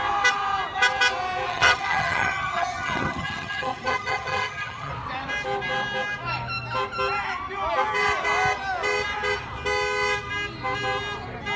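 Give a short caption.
Car horns honking from passing vehicles.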